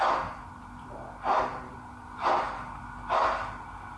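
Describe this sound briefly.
Steam exhaust chuffs from a Märklin model steam locomotive's sound decoder as the train pulls away.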